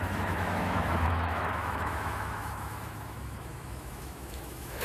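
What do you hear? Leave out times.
Garden hose spray nozzle rinsing a car's bodywork.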